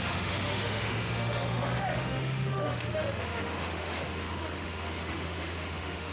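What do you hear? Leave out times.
Voices of a crowd of onlookers, with a vehicle engine running steadily underneath.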